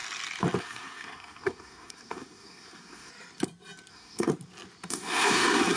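A steel sword blade blank being handled and lifted out of a wooden stand after grinding: several sharp knocks and clanks about a second apart, then a loud scrape of about a second near the end.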